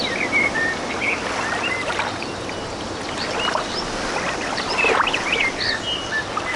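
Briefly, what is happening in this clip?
Steady rush of river water running over a low weir, with birds chirping on and off throughout.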